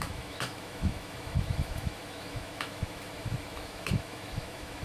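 Small sharp clicks and taps of fingers and a small tool on the plastic and metal parts of an opened smartphone, with soft handling knocks against the desk mat, over a steady low hum.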